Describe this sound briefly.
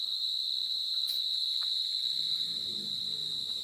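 Steady insect chorus: one shrill, unbroken high-pitched tone, with faint human voices under it.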